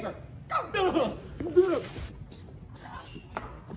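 Two voices shouting "Rock, paper, scissors, paper!" together, with laughter.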